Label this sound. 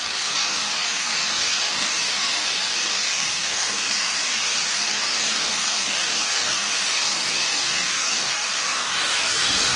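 steam locomotive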